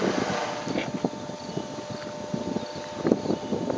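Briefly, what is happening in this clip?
Wind gusting on the microphone, with scattered knocks from handling the camera and a faint steady hum underneath; the aircraft engine is not running.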